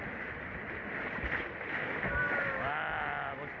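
Steady rush of river water around a raft on a rain-swollen river. There is a drawn-out call with a wavering pitch about two and a half seconds in, and a short exclamation near the end.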